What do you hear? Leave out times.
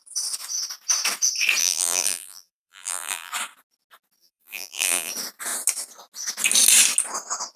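Small screwdriver working the screw terminals of plastic two-way switches: scratchy scraping and light clicks as the terminal screws are turned down on the wire ends.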